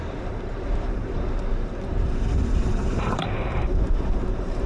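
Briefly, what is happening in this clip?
Wind buffeting the microphone and a low rumble from riding along a paved path.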